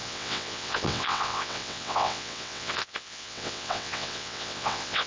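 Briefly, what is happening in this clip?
Scattered soft thumps and light clicks as a border terrier handles a red rubber Kong stuff-a-ball on carpeted stairs: the ball dropping onto the carpeted steps and her paws on the carpet.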